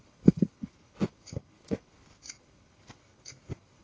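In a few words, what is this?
wall clock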